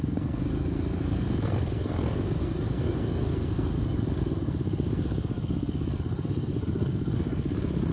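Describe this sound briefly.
Enduro dirt bike engines running steadily.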